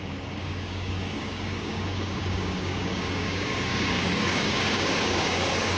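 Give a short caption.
A train running through the station.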